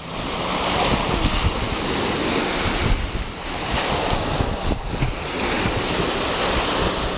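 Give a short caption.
Small lake waves washing onto a sandy shore, mixed with wind buffeting the microphone as a steady rushing noise.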